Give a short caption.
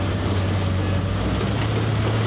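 Volvo L70F wheel loader's diesel engine running hard to drive a front-mounted Øveraasen snowblower that is throwing snow into a truck bed.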